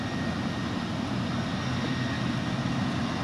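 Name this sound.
diesel locomotive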